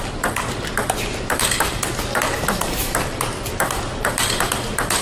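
A fast table tennis rally: the ball clicks in quick alternation off the rackets and bounces off the table, about three or four sharp clicks a second, in a backhand exchange with chop blocks.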